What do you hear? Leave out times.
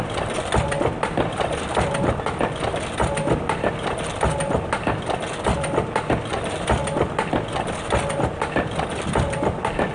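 Honeycomb coal briquette machine and its roller conveyor running.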